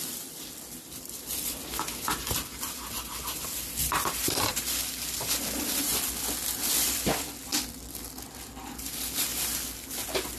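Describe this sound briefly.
Thin plastic food-prep gloves crinkling as hands handle and press a nori-wrapped kimbap, while a kitchen knife cuts through it, with scattered sharp knocks of the blade and hands on a wooden cutting board.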